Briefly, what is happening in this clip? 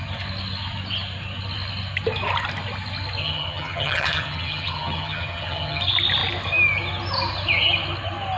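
Water dripping and trickling off a wet fishing net as it is paid out over the side of a wooden canoe, with small splashes and scattered sharp knocks.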